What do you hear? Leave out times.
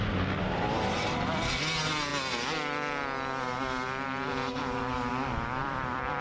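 Motocross bike engine revving hard as the bike approaches, the revs climbing and dropping several times with the gear changes.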